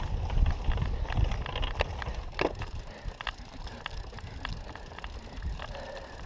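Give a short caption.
Cyclocross bike on rough grass, heard through its handlebar-mounted camera: sharp knocks and rattles from the frame, chain and camera mount over a low rumble of the wheels and ground.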